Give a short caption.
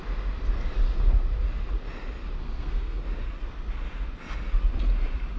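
Wind buffeting the microphone over the steady rush of churning whitewater foam from broken surf.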